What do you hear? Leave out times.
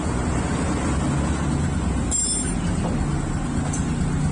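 Yamaha LC135's single-cylinder four-stroke engine running.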